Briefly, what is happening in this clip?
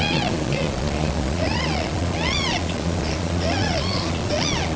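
Newborn kittens mewing while their mother washes them.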